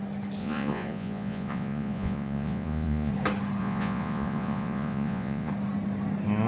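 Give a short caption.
Steady hum of a kitchen cooker hood's extractor fan over a gas hob, with a few light clicks and knocks of utensils and jars.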